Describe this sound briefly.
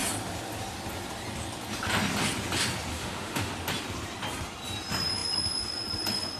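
EF210 electric locomotive and its container wagons rolling slowly past and away.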